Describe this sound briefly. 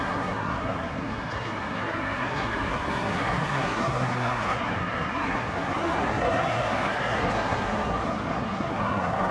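A fire engine's sirens wail and slowly fall in pitch as it passes, over a low engine rumble.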